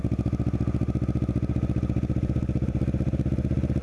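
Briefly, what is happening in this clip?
Kawasaki Ninja 650R's parallel-twin engine running under way at low speed. Its pitch climbs gradually as the bike gathers speed.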